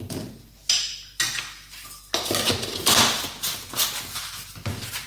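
A metal spoon knocking and scraping against a stainless steel cooking pot as spices go in, in a string of irregular clinks, the loudest about three seconds in.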